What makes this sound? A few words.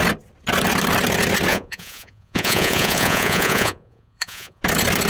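air hammer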